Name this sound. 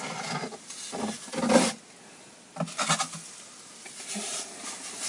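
drywall knife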